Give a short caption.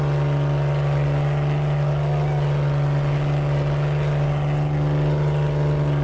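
Engine of a van driving at speed, a loud steady drone.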